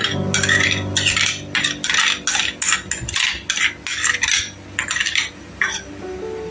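Metal spoon scraping chili sauce out of a small ceramic bowl: about a dozen quick, irregular scrapes and clinks of spoon on ceramic.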